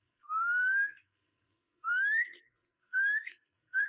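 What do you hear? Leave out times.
Indian ringneck parakeets calling: a string of short, rising whistled notes, broken by a few harsh screeches.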